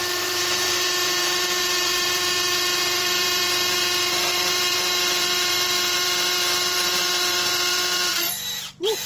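Milwaukee M12 Fuel 3404 hammer drill boring a quarter-inch hole into a concrete block: a loud, steady motor whine for about nine seconds, then it stops, with a brief loud burst about half a second later.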